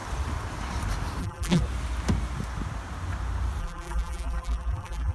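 Peugeot 2008 driver's door being opened, with a sharp latch click about one and a half seconds in and a second knock just after, over a steady low rumble.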